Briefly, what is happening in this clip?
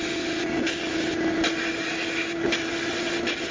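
Abrasive blast gun in a blast cabinet spraying grit onto a rusty hatchet head to strip the rust: a steady hiss with a low hum underneath, broken by brief gaps now and then.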